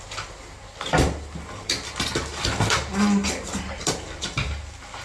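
Scattered light knocks and clicks from the parts of a small sisal-post cat scratcher being handled as its top platform is fitted and screwed on, the loudest knock about a second in.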